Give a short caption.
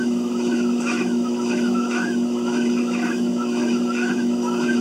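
A treadmill running under someone walking: a steady motor hum.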